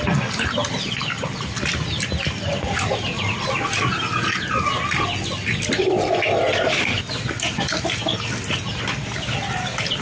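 Domestic chickens clucking now and then, among scattered light clicks and taps.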